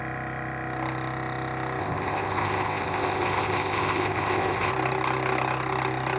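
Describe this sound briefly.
Scroll saw running with a steady motor hum as its blade cuts notches into a wooden block.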